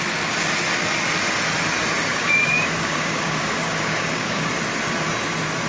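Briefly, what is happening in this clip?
Coaster commuter train rolling into the station and slowing.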